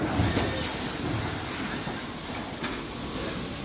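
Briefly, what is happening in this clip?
CVP Impack fit-to-size packaging machine at work: clicks and knocks of its mechanism over a steady rumble, with hisses of compressed air.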